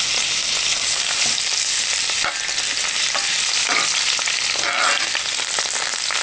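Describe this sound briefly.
Potato strips and grated carrot sizzling in oil in a frying pan, with a metal spoon scraping and stirring them against the pan.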